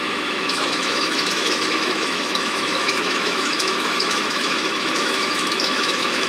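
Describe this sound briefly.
Water poured steadily from a pitcher into an aquarium sump tank, splashing onto the water surface.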